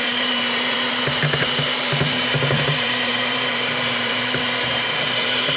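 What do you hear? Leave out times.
Electric hand mixer running steadily, its beaters creaming butter and sugar in a mixing bowl.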